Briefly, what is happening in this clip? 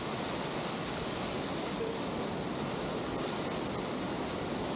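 Waterfall rushing steadily close by, with wind buffeting the microphone.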